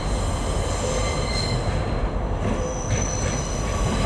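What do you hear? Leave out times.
A rail vehicle running on the track, its wheels squealing in several high whining tones that come and go and change pitch, over a rumble of running gear.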